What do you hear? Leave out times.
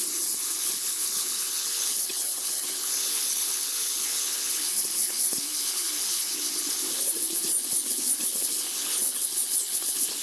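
Makita angle grinder with a sanding pad running, sanding and shaping a wooden knife-handle blank. Its high whine dips and recovers again and again as the pad is pressed into the wood.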